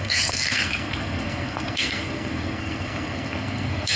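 Handheld garlic press crushing a garlic clove: a brief scrape, then a single sharp click about two seconds in.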